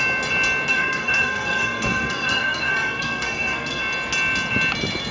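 Grade-crossing warning bell ringing rapidly over the low rumble of a departing light-rail trolley; the bell stops about four and a half seconds in as the train clears the crossing.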